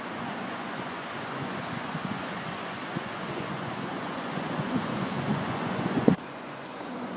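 A steady rumbling rush of vehicle noise that slowly grows louder, then cuts off abruptly near the end.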